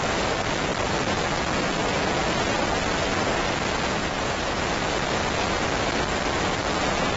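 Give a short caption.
Loud, steady wind rush buffeting the microphone of a motorcycle-mounted camera at motorway speed, drowning out the engine.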